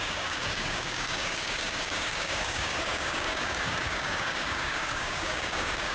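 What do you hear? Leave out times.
O-scale model freight cars rolling along three-rail track: a steady, even rolling noise of wheels on the rails with faint clicks.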